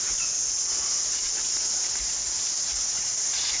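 A steady, high-pitched chorus of insects buzzing in the bush.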